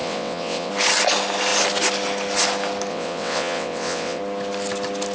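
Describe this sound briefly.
Gloved hands working a toothed rubber timing belt onto a Volvo 940's cam pulley.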